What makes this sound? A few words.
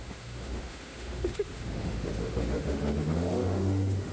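vehicle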